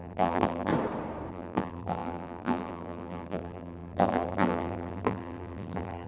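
Beach tennis rackets hitting balls: about ten sharp, irregularly spaced hits from rallies, each with a short echo off the hall.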